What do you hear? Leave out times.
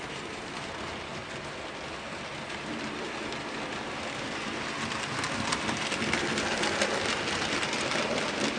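Model railway trains running over the layout's track: a steady rolling noise with rapid small clicks of wheels over rail joints.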